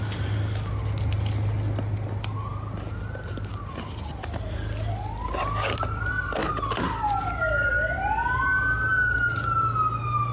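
Distant emergency-vehicle siren wailing, its pitch sweeping slowly up and down, then holding a long high tone that slowly falls near the end. A few sharp clicks come through over it.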